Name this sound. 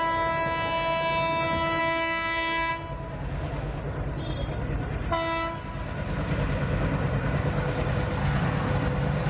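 diesel train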